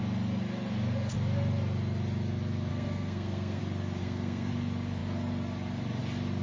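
A motor running steadily with a low, even hum and a fine rapid pulse, with a single sharp click about a second in.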